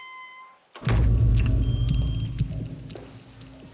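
A short, high squeak-like tone falling slightly in pitch, then about a second in a sudden loud, deep thud whose rumble dies away over a couple of seconds.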